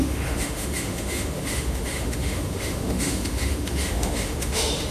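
Pen scratching faintly on paper while drawing a long line, in short repeated strokes.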